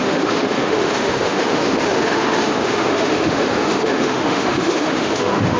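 Steady rain pattering on the water in an open tub and on the wet ground around it.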